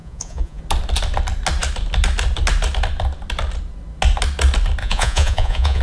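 Typing on a computer keyboard: a quick run of keystrokes entering a line of text, starting about half a second in, with a short pause about three and a half seconds in before the typing goes on.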